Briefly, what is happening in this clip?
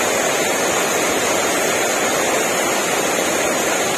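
Steady rain falling on garden plants and surfaces, an even hiss with no breaks.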